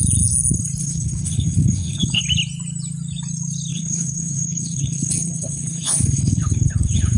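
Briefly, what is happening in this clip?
Outdoor marsh ambience.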